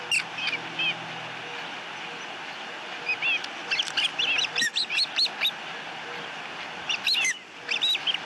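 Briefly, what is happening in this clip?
Ospreys chirping at the nest.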